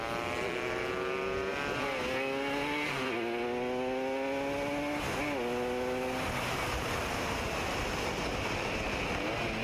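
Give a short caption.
Classic racing motorcycle engine at race pace, heard from on board over heavy wind rush: its pitch climbs through the gears with a sudden drop at each upshift, falls away into the corners, and climbs again on the exits.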